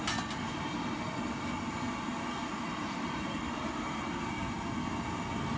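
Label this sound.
gas burner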